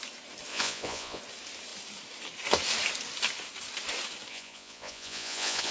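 Asian elephant feeding on leafy brush: leaves rustling and stems crackling and snapping as it pulls them, with the loudest snap a little under three seconds in.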